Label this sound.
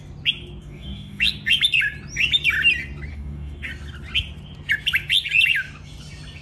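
bulbul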